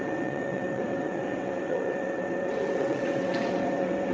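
Osaka Metro Sakaisuji Line subway train giving a steady rushing noise with a faint constant whine. A high hiss joins it about three seconds in.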